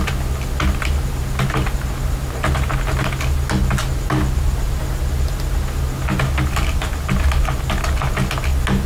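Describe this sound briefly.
Typing on a computer keyboard: irregular runs of light keystrokes.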